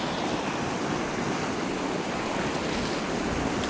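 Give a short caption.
Steady rush of river water pouring over a rock ledge into rapids.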